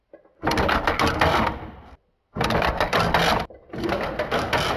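Wire stitching machine clattering in three short runs of rapid mechanical strokes, the last one fading out slowly, as it saddle-stitches booklets with wire fed from a spool.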